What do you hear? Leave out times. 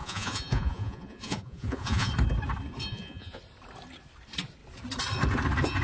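Outboard motor being pull-started with the choke out: several short rasping pulls of the recoil starter cord.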